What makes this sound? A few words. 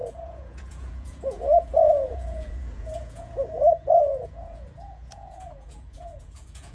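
spotted dove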